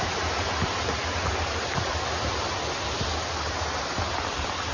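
Steady rush of a gorge stream and its small waterfalls, with a few faint ticks and a sharper knock near the end.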